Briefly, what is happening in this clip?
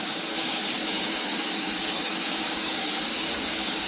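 A compact paint spray gun hissing steadily as it sprays colour-shift chameleon paint onto a motorcycle body panel. A quieter steady hiss comes first.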